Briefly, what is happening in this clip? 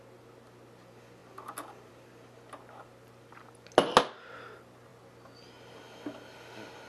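Small scattered clicks and taps of a soldering iron and fingers working at a turntable's circuit board while a wire is soldered on.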